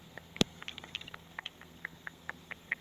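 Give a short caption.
Puppy whimpering, a few short whines that fall in pitch.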